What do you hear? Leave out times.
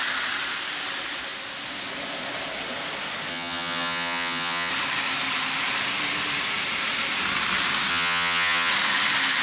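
N gauge model trains running on the track: a steady rattling hiss of small wheels on the rails with a low motor hum.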